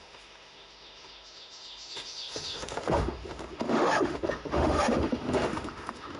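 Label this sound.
zipper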